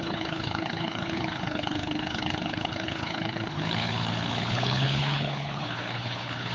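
Tractor engine running steadily, its note shifting a little before halfway and again about six seconds in.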